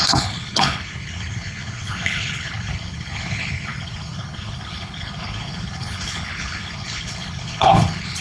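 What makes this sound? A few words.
knocks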